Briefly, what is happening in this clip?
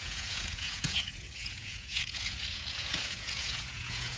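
Leaves and vines rustling and crinkling as garden plants are handled close to the microphone, with scattered sharp clicks and snaps.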